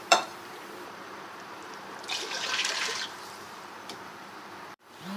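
Water poured from a glass into a pot of browned beef and ghee, splashing in a burst about two seconds in, with a sharp knock shortly after the start. A steady low tone begins near the end.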